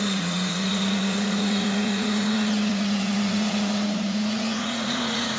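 Six-cylinder off-road 4x4 engine held at high revs under load as it climbs a muddy slope, a loud steady engine note that creeps a little higher about four and a half seconds in.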